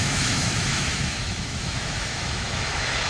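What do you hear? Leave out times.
Boeing C-32A (757-200) jet's twin turbofans spooling up to takeoff power.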